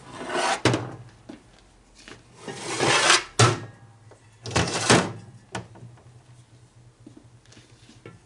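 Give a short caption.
Shovelhead engine parts handled on a workbench: clunks, knocks and rattles as an aluminium crankcase half is picked up and fitted over the freshly lubed flywheel assembly.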